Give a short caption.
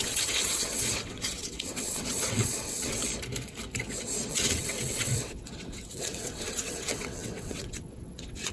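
Paper and cardboard rustling and scraping as the hand-moved paper brushes of a homemade cardboard model car wash rub over a toy car.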